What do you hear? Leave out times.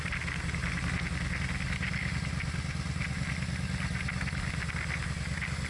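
Motorcycle engine running under way, heard from the handlebar.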